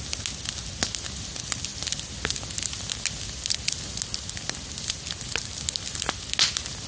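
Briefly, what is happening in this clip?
Wood campfire burning: irregular sharp crackles and pops from the logs over a low steady rumble, with a few much louder pops.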